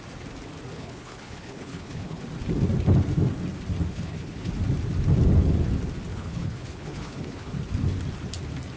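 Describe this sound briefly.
Steady rain with thunder.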